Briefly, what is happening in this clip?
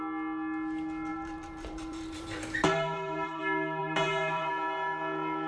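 A large church bell swung full circle by hand (a volteo).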